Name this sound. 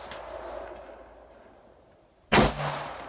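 rifle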